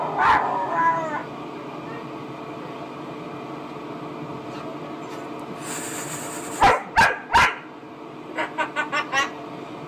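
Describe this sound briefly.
Staffordshire bull terrier puppy barking and yipping in short bursts.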